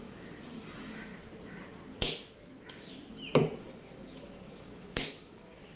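Four sharp knocks or taps, spaced a second or more apart, over a low steady background hum.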